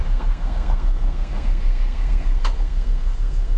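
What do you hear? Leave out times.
Steady loud low rumble.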